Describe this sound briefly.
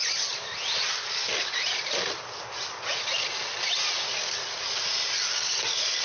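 Electric radio-controlled cars, an off-road buggy and a short-course truck, whining in repeated surges as they speed up and slow down.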